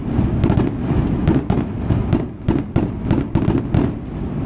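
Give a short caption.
Fireworks display.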